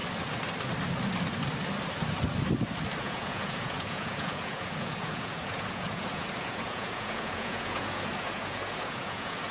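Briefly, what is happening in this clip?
Steady rain of a thunderstorm falling on roofs and foliage.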